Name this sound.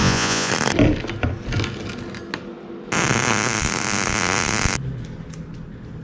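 welder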